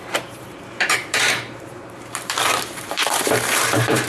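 Plastic shrink wrap being torn off a cardboard trading card box and crumpled in the hand: crackling and rustling, with a few sharp clicks and knocks of the box against the table top.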